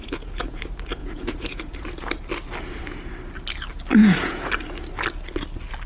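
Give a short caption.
Close-up chewing of a fried, buffalo-sauced chicken drumstick, with small wet mouth clicks and crunches throughout.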